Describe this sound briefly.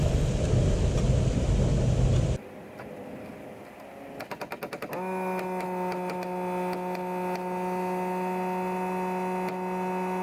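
Loud, steady rumbling outdoor noise with a few sharp knocks from work on the roof sheathing.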